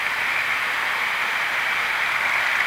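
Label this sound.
model train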